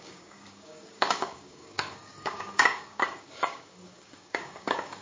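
Wooden spatula stirring a tomato-puree masala in a black nonstick pan, knocking and scraping against the pan about twice a second from about a second in, over a faint sizzle of the frying masala.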